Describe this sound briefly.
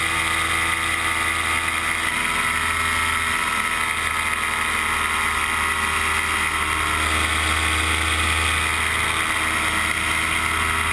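Paramotor's two-stroke engine and propeller running steadily in flight, an even drone at constant throttle.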